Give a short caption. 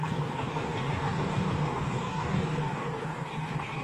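Single-cylinder diesel engine of a công nông farm truck chugging steadily under way.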